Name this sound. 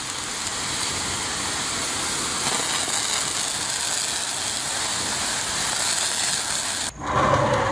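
water sprayer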